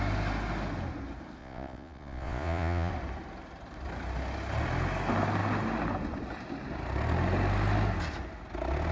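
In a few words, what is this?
forklift engine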